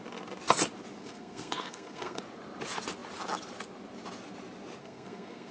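Cardboard box being opened by hand: a sharp knock about half a second in, then light rustling and scraping of cardboard and paper for a few seconds as the lid comes off, going quiet near the end.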